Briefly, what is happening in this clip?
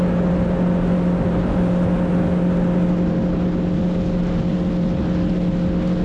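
A fishing boat's outboard motor runs at a steady cruising speed, its hum holding one pitch, over a rush of wind and water as the boat travels across open water.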